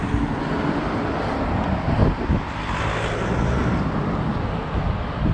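Street traffic noise, with a car passing on the road close by that swells about halfway through and fades. A couple of low thumps a little over one and a half seconds in.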